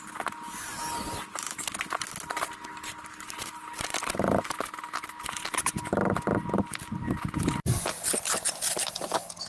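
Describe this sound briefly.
Hand masonry work on natural stone: irregular scraping and sharp clicks and taps of steel tools against stone and mortar, in uneven clusters.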